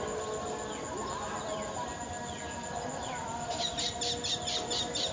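Night insects, crickets, trilling with a steady high tone. About three and a half seconds in, a quick run of sharp, high chirps, about five a second, starts over it.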